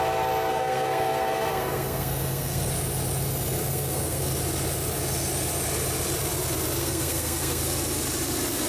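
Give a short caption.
Air horn of a Kansas City Southern GE ES44AC diesel locomotive leading an intermodal freight train, sounding for a grade crossing: a long blast, a brief one and another long one, over the steady drone of the diesel engines.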